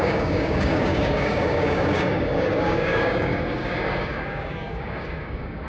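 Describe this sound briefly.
Jet airliners taking off one after another. First an Airbus A321neo's geared turbofans at climb power pass overhead, loud, with a falling whine.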